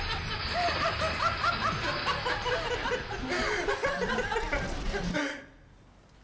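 A man and a woman laughing loudly together in quick, overlapping bursts. The laughter cuts off suddenly near the end.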